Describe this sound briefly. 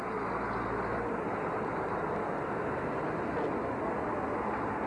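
Vehicle engines running loudly and steadily, a continuous rough noise without a break.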